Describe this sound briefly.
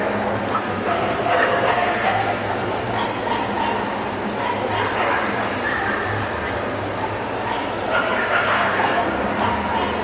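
Dogs barking and yipping here and there over steady crowd chatter, a continuous busy din.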